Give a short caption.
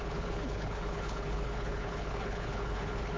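Heavy diesel truck engine idling steadily, heard from inside the cab, with a constant whine over a dense rushing hiss of heavy rain; the engine is running to build up air-brake pressure.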